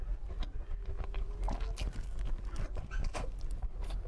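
Close-miked chewing: irregular wet clicks and smacks of a mouth eating a filled dumpling, over a steady low hum.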